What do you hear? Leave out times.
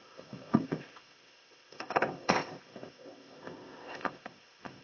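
Canoe hulls knocking and scraping against rocks as the canoes are worked through a shallow, rocky channel.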